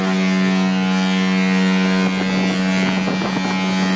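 Cruise ship's horn sounding one long, loud blast at a steady pitch, starting abruptly. It is the ship's signal to passengers still ashore to hurry back aboard.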